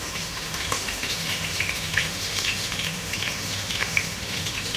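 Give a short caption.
Chopped onion and fresh green garlic frying in hot oil: a steady sizzle full of small pops and crackles.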